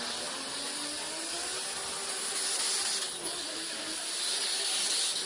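Car engine held at high, wavering revs as the tyres spin in a smoky burnout, with a continuous high hiss over the engine note.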